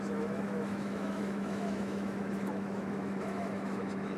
Airport City, Accra, Ghana - In a taxi
This was recorded using a Sony PCM M-10 while in traffic near the Accra Airport. I changed the mic sensitivity halfway through, so edited the audio a little post-recording to make it even. Towards the end you can hear a announcement from the Ministry of Health cautioning listeners about Ebola. First time aporee map poster.
27 August 2014